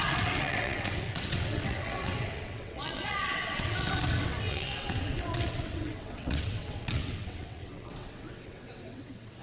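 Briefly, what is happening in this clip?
Volleyball rally in a gym: voices calling, thuds of the ball being struck and hitting the floor.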